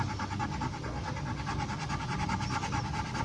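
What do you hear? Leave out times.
Graphite pencil shading on paper, close to the microphone: rapid back-and-forth scratching strokes, broken by a few short pauses.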